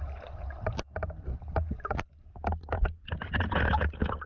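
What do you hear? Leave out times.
Water bubbling and sloshing around a camera held at the water's surface.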